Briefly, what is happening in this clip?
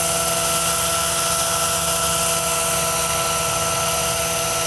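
Scale radio-controlled AS350 helicopter spooling up from rest.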